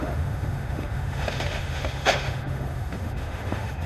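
Gloved hands digging and rummaging through dry leaf litter and loose soil, with small scratchy rustles and one sharp click a little past halfway, over a low steady rumble.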